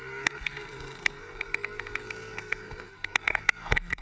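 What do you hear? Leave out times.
Honda 50cc mini dirt bike's single-cylinder four-stroke engine running at steady revs, with sharp clicks and knocks from the bike over rough ground.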